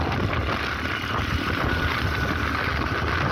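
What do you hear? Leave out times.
Wind rushing and buffeting the microphone on a moving motorcycle, with the bike's engine and road traffic running underneath.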